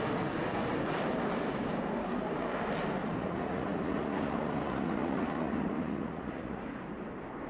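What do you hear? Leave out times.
Blue Angels F/A-18 Hornet jet flying past.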